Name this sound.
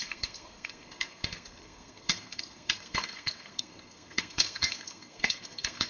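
corn roasting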